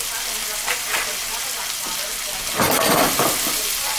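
Chicken tenderloins and snap peas sizzling as they fry in butter in a nonstick skillet. About three seconds in there is a short, louder burst of sizzling and clatter as the snap peas are stirred around the pan.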